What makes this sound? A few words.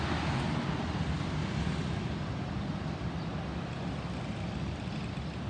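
jet airliner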